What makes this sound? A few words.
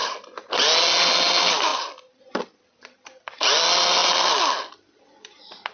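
electric screwdriver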